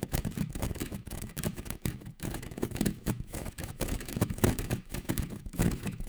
Sound effects > Objects / House appliances
Sliding my fingers on a old wood chair